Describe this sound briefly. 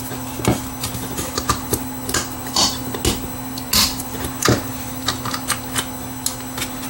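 Irregular small clicks and taps of a plastic security-camera housing and its circuit board being handled and pried apart by hand.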